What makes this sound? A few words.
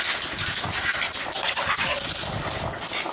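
dog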